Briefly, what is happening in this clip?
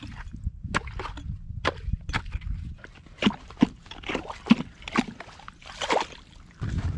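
A small axe chopping river ice to cut an ice hole: a run of sharp, irregular strikes with ice chips crunching.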